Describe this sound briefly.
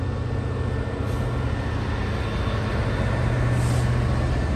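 Heavy freight train passing close by: a locomotive's engine drone with a rising whine as it approaches.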